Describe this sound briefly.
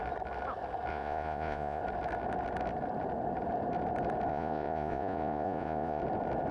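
Bicycle ridden over a dirt track: a steady rolling buzz from the tyres and drivetrain, peppered with many small clicks and rattles from bumps and loose stones.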